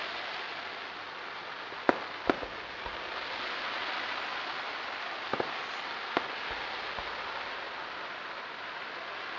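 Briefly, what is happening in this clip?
Aerial firework shells bursting.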